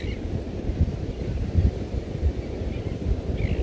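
Wind blowing across the microphone: a low, uneven buffeting with a few stronger gusts, the loudest just under two seconds in.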